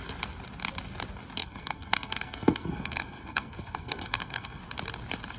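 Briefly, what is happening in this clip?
Distant fireworks: dull booms.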